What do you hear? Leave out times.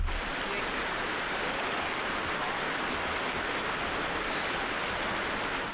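Pickup truck driving along a dirt track, a low rumble with scattered knocks and rattles.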